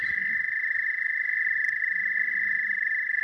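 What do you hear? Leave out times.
Chorus of toads: several long, steady trills overlap at slightly different pitches without a break.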